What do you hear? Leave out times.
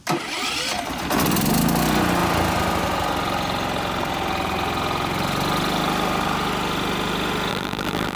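Westinghouse iGen4500 inverter generator started by push button: a few light clicks, a short crank.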